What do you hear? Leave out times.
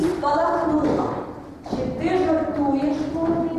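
A high-pitched voice, most likely a woman's, speaking lines in a large, echoing hall, with a few dull thumps.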